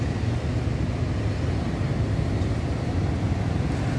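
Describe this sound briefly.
City street traffic noise: a steady low rumble of vehicles.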